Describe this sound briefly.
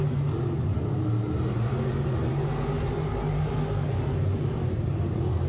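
Monster truck engine running loud and revving, a low drone whose pitch shifts up and down.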